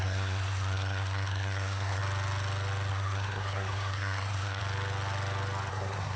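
A loud engine running steadily at an unchanging speed, a deep drone with a buzzy edge.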